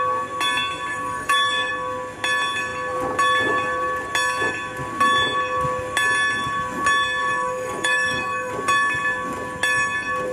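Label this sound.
steam locomotive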